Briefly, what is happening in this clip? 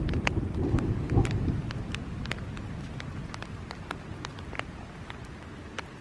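A mountain stream running with a steady rush.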